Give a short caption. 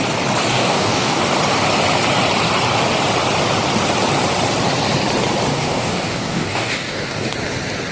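Small woodland creek running fast over rocks.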